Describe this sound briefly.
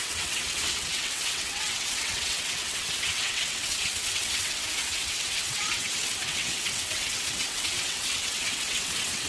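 Steady rain falling, an even hiss of drops on water and hard ground.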